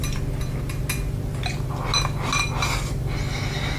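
Wooden chopsticks clicking and scraping against a porcelain rice bowl while rice is scooped up, with a few light clinks that ring briefly, the loudest a little past two seconds in.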